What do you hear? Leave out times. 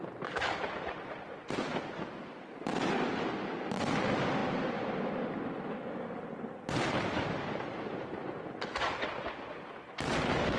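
Aerial firework shells bursting one after another in a night display.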